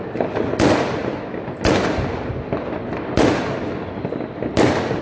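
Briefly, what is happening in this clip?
New Year's Eve fireworks.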